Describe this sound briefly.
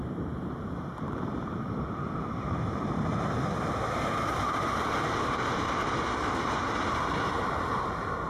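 Six-car NS Sprinter Lighttrain (SLT) electric multiple unit passing close by.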